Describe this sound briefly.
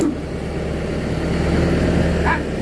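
Kato crawler excavator's diesel engine running under hydraulic load as the boom lifts and tips a heavy track frame hung on a chain.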